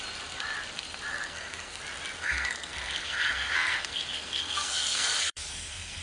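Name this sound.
frying fish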